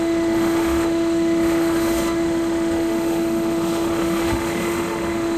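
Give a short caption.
Henry canister vacuum cleaner running with a steady motor whine while its floor tool is pushed back and forth over a thick rug, with irregular brushing and bumping from the head.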